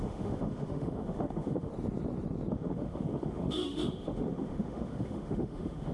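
Car driving slowly along a rough dirt lane: a steady low rumble of engine and road noise, with one short car-horn toot about three and a half seconds in.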